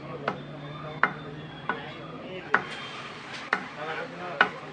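Butcher's cleaver chopping goat head and bone on a wooden chopping block: six sharp chops, a little under one a second, the last ones the loudest. Faint voices are in the background.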